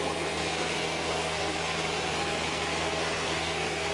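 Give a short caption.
Single-engine high-wing light airplane's engine and propeller running steadily in level flight, heard inside the cabin as an even drone with a hiss over it.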